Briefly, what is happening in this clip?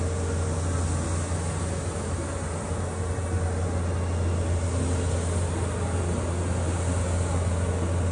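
Steady low rumble of city street noise, with a constant faint hum over it.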